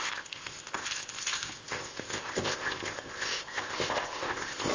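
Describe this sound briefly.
Hands stuffing a label maker into the mesh front pocket of a fabric toiletry bag.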